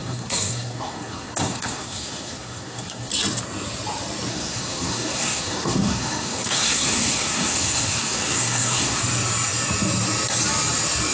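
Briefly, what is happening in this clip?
Vegetables boiling in a stainless steel pot.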